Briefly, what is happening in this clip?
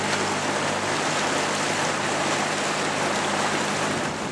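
Steady rushing noise of water and wind alongside a moving boat, with a faint low steady hum underneath.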